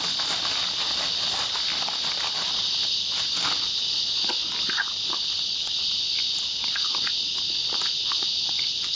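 Steady high chorus of insects, cricket-like, with scattered short clicks and crackles over it.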